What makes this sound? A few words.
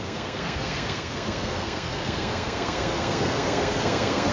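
ocean wave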